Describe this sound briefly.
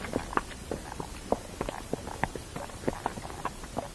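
Hoofbeats of a Tennessee Walking Horse on a dry dirt trail.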